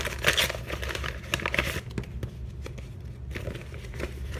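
Paper envelope being torn open and the folded sheet inside handled, a run of crinkling and rustling that is busiest in the first two seconds and fainter after.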